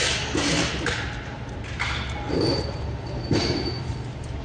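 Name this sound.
hammer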